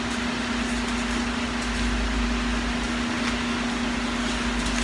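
Steady low hum of room background noise with a constant tone, unchanging throughout.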